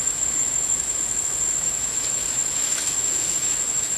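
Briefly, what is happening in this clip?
Insects shrilling in the forest in one steady high-pitched tone.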